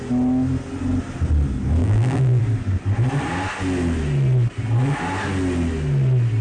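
BMW E46 318's four-cylinder engine revved through a custom twin-tip exhaust with only the rear silencer deleted (catalytic converter and resonator kept). The throttle is blipped several times, the pitch rising and falling each time with a raspy edge at the top of each rev. The engine is still cold from a cold start.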